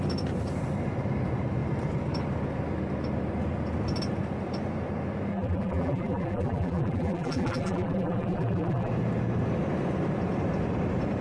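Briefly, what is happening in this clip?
Heavy goods lorry's diesel engine running on the move, a steady hum whose pitch rises and falls as the revs change.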